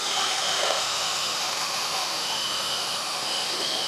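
Flex FX1271T 24V brushless hammer drill in second speed, turbo off, running steadily under load as an auger bit bores through stacked pine boards. There is a high, slightly wavering motor whine over the noise of the bit chewing wood.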